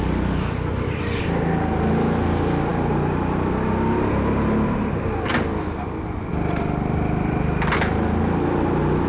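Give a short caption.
Honda 200cc single-cylinder four-stroke kart engine heard from the driver's seat of a Rimo Evo 5 kart. Its pitch rises and falls as it accelerates out of corners and eases off into them, with short tyre screeches in the turns.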